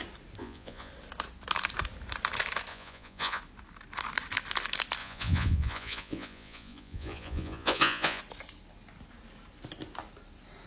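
Crinkling and rustling of a small clear plastic resealable bag being handled and opened, in repeated bursts, with a couple of soft thuds near the middle; the rustling dies down for the last couple of seconds.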